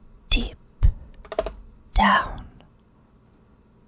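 A woman whispering a few slow words close to the microphone, with short sharp mouth clicks and breath pops between them, one word partly voiced about two seconds in.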